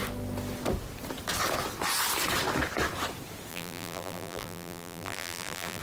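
Pages of a thick paperback workbook being flipped and handled: several soft paper swishes and rustles with a few light taps.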